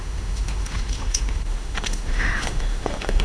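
Close-miked chewing of soft, creamy mille crêpe cake: many small, wet mouth clicks and smacks, over a low steady hum.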